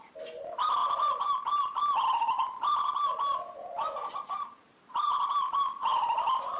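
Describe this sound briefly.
Local zebra dove (perkutut) singing in full voice.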